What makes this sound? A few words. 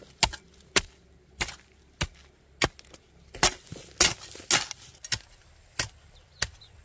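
hoe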